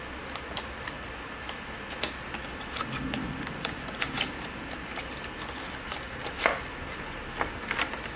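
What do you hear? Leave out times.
Cardboard box of an LG G5 battery charging kit being handled and opened by hand: irregular sharp clicks and taps of fingers and card flaps, with the inner tray sliding out, over a steady background hiss.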